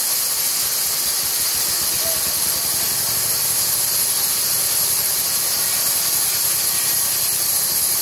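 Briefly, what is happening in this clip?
Sawmill band saw running and cutting through timber planks: a loud, steady hiss and whine.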